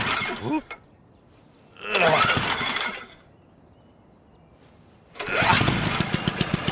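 Petrol lawn mower being pull-started three times: the first two pulls of the starter cord whirr and die away, and on the third the engine chugs in rapid, even beats.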